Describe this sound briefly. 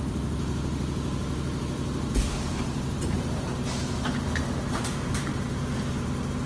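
PET bottle blow moulding machine running: a steady mechanical hum broken by sharp pneumatic clacks and short hisses of air.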